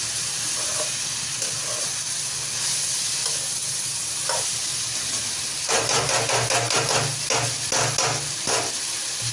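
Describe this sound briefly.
Ridge gourd pieces and masala sizzling in oil in a steel kadhai while a ladle stirs and scrapes against the pan.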